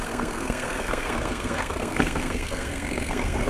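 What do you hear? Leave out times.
Mountain bike rolling down a dirt trail: rushing wind on the microphone and tyre rumble, with many small rattling clicks from the bike over bumps. It grows gradually louder as speed builds.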